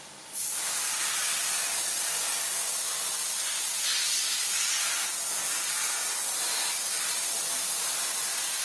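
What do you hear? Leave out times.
Compressed-air paint spray gun spraying.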